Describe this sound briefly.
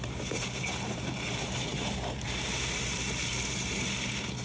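Soapy dish sponge being squeezed and worked, a wet squishing with many small crackles and pops of suds.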